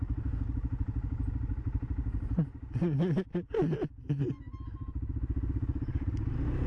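Quad bike engine idling with an even pulsing beat. About two and a half seconds in, and again briefly near the end, louder sounds that rise and fall in pitch sit over it for a second or two.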